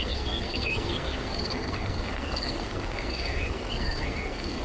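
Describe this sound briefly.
Songbirds chirping and twittering in scattered short phrases.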